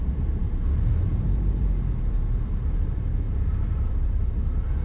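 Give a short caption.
Piston engine of a single-engine high-wing light plane, heard inside the cabin as a steady drone during the approach and landing.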